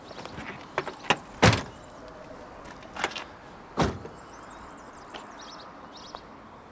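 Car doors being handled: light clicks of handles and latches, then a heavy door slam about one and a half seconds in and another about three and a half seconds in, the first the louder.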